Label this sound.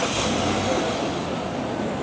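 car engine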